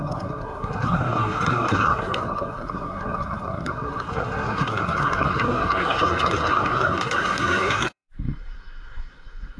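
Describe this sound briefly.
Muffled, steady rushing of water heard underwater through the camera's housing.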